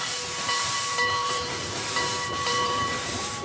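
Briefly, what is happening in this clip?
Heisler geared steam locomotive No. 6 pulling away under steam: a fast run of exhaust chuffs over loud hissing from its open cylinder cocks, with a steady whistle-like tone underneath.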